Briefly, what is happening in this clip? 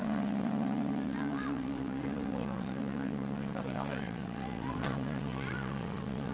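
Ford GT's twin-turbo V6 running loudly at a steady, constant pitch.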